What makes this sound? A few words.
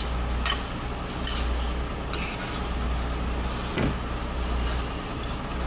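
chopsticks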